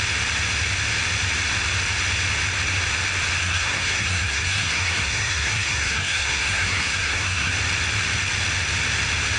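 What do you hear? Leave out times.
Piper Warrior's four-cylinder Lycoming engine and propeller running steadily on final approach, with a low engine hum under a loud rush of air. No change or break in the sound.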